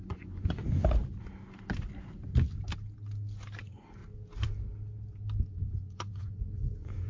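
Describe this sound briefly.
Irregular knocks, clicks and thumps from a landed largemouth bass being handled on a carpeted boat deck, over a steady low hum.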